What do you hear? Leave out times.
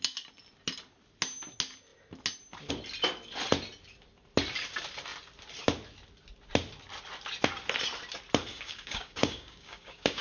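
A small handheld power tool runs steadily against ceramic floor tile, its pitch dropping and rising as it bites and eases off.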